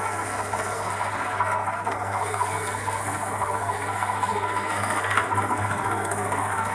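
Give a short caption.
A wood lathe runs with a steady motor hum while a hand-held turning chisel scrapes against the spinning wooden spindle.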